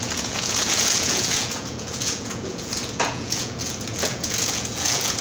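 Plastic bag of dry cornbread stuffing being crinkled and crushed by hand, the crumbs rustling inside, with a couple of sharp clicks partway through.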